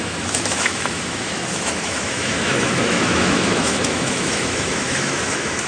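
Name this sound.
waves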